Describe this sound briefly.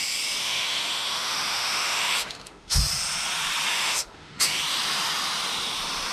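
Aerosol spray paint can hissing in long continuous sprays broken by brief pauses.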